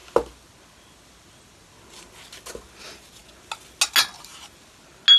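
White porcelain cups and saucers being handled and set down. There is a soft knock about half a second in, a few sharp clinks about four seconds in, and near the end a porcelain clink that rings on briefly.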